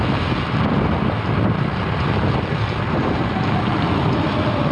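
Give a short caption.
Steady wind rush over the microphone with wet-road tyre noise from the Arcimoto FUV, an electric three-wheeler, riding on a rain-soaked road.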